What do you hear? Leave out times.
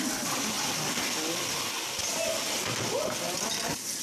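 Thick sauce cooking in a wok, sizzling with a steady hiss, with a few light knocks.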